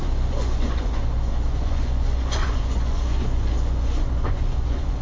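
Bus engine running steadily with a deep, even rumble, heard from inside the passenger cabin, with a few faint knocks and rattles.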